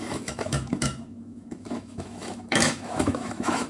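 Cardboard shipping box being pulled open by hand: flaps and tape rustling, scraping and clicking, with a louder tearing burst about three seconds in.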